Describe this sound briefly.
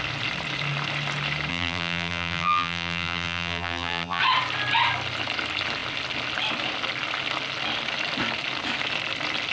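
Chicken pieces deep-frying in hot oil with a steady sizzle.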